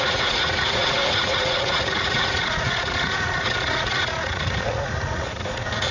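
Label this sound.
horse cart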